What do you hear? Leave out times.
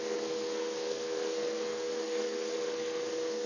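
Scale Vario Alouette II RC helicopter powered by a JetCat PTH-2 kerosene turboshaft turbine running steadily in flight, heard from a camera on the airframe. A few steady held tones sit over an even hiss, with no change in power.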